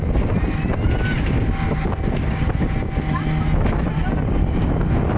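Speedboat running at speed across open water: a steady engine drone mixed with rushing water and wind buffeting the microphone.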